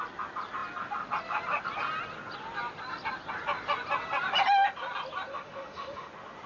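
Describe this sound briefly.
Farmyard chickens clucking and a rooster crowing, in short repeated calls. Several sudden sharp sounds stand out.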